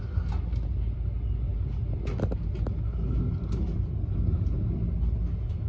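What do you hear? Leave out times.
Passenger train running along the track, heard from inside the carriage: a steady low rumble with a few sharp clicks and knocks.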